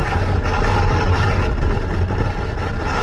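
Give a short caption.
Motorcycle engine running at a steady cruise on the open road, with wind rush on the microphone and tyre noise.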